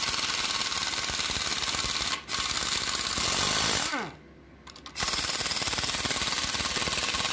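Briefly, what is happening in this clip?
Impact wrench hammering rapidly as it undoes the 12 mm bolts on an automatic transmission's rear cover.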